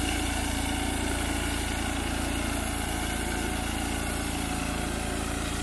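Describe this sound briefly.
Wood-Mizer LT35HD sawmill's engine running.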